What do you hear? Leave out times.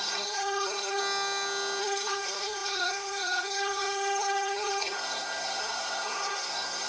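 DeWALT DCW600 cordless compact router in a DNP612 plunge base, running at a steady high whine while it routes letters into wood.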